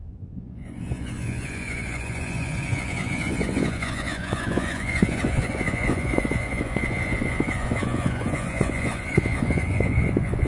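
Traxxas Summit RC truck's electric motor and drivetrain whining steadily as it churns through snow, starting about a second in. Scattered crunches and clicks run under the whine.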